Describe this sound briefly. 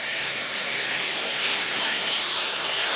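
Vacuum cleaner running steadily, its nozzle sucking up litter and dirt from a concrete floor: a constant rushing hiss with a faint motor hum and occasional small clicks.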